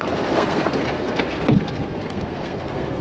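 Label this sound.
kayak paddle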